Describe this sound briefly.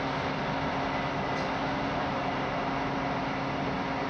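Passenger train running, heard from inside the carriage: a steady rumble of wheels on the rails with a steady low hum underneath.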